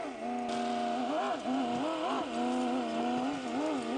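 Ram pickup's Hemi V8 engine revving up and down in short surges as it hauls a camper trailer over rough ground.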